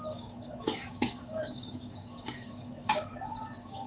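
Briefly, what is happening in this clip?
Pork pieces frying in hot oil in a nonstick frying pan.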